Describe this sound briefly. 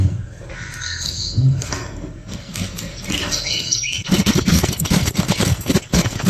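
Crows cawing several times.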